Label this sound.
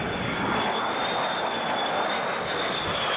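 jet aircraft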